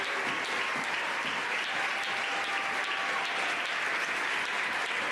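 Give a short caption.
Steady applause from the audience and from the singers clapping on stage.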